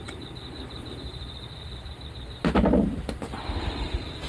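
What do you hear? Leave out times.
Scissors snipping bowling-shoe sole pads, heard as scattered sharp clicks.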